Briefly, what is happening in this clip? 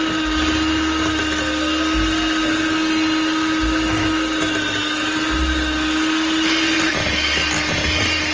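Electric hand mixer running steadily, its twin beaters whisking eggs and sugar in a glass bowl.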